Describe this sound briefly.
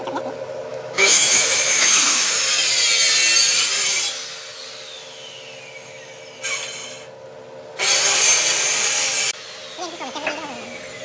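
Wood lathe running with a steady motor hum while a rag is pressed against the spinning wooden spindle to rub on finish. The rag gives two loud stretches of rubbing hiss.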